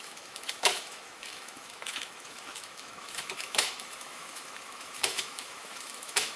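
A palm climber's loop and body knocking against the palm trunk as he works his way up: sharp, irregular knocks about once every second or so, over a faint outdoor background hiss.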